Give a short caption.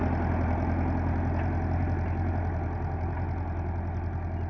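Diesel engine of a Dewan Foton Leopard tractor running steadily under load as it pulls a spring-tine cultivator through the soil.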